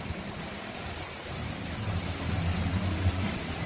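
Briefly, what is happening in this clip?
Heavy tropical rain pouring onto a wooden deck and the canal water, a dense steady hiss with a low, uneven rumble beneath.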